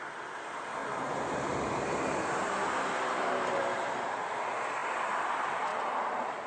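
A vehicle passing close by, growing louder over the first couple of seconds, holding, then fading away near the end.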